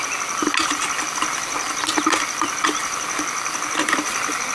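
Binding wire being wrapped by hand around an empty aluminium beer can: scattered light clicks and scrapes of the wire against the can, the loudest about a second in.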